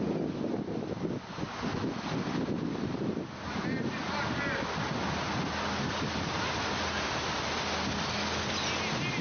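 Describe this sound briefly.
Wind rushing on the microphone at a rugby match, with players calling and shouting on the field.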